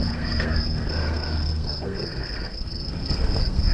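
Insects chirping: a steady, high-pitched trill pulsing evenly several times a second, over a faint low rumble.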